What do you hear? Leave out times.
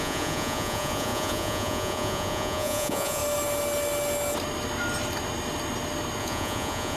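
A tractor-driven vertical hydraulic log splitter running steadily.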